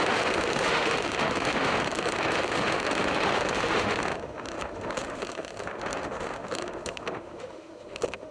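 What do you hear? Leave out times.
Mountain bike riding fast over a gravel dirt track: tyre noise on loose stones and wind on the microphone make a dense, steady hiss.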